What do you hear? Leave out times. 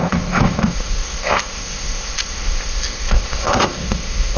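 Metal hand tools clinking and knocking as a torque wrench with a crowfoot head and an adjustable wrench are handled and fitted onto a brass flare nut on a mini-split service valve. The clinks come scattered, a few at a time, over a steady low rumble.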